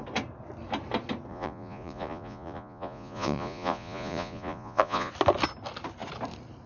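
Ratchet wrench clicking in short, irregular runs as a nut is turned down onto a new trailing-arm bolt, with small metallic clicks of the socket and tools.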